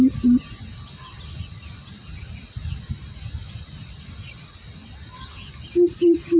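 A coucal giving its deep, evenly spaced hooting call, about three hoots a second: a run ends about half a second in, and a new run begins near the end. Faint insect and bird sounds in the pause between.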